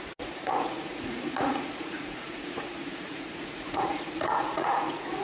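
Hands rubbing seasoning into raw pork in a metal frying pan, with about five sharp knocks and clatters of the pan, the loudest about four and a half seconds in.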